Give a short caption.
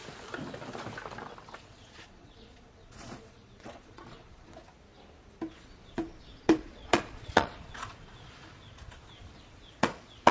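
Firewood and split bamboo sticks being knocked and cracked for the fire under the dye pot.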